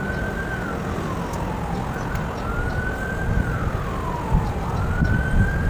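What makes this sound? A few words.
siren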